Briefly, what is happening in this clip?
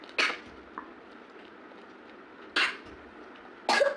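A girl coughing in about seven short, sharp bursts, spaced unevenly.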